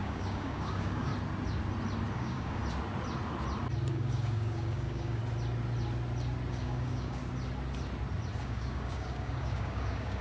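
A bird chirping over and over: short, high, falling chirps at an even pace of about two or three a second, over a steady low hum.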